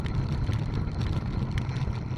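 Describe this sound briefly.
Steady loud rumble of wind buffeting and road vibration on a bicycle-mounted camera's microphone while riding, with car traffic alongside.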